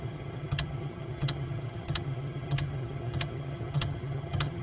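Diesel pump of an Eberspächer Hydronic M10 heater clicking at an even pace, about one click every two-thirds of a second, over a steady hum. The speed of the clicking shows the heater's diesel demand: the faster, the higher the power setting.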